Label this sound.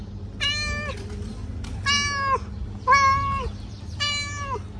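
kitten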